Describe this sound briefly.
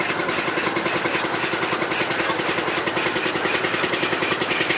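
Portable steam engine running at a steady speed, with a rapid, even mechanical beat.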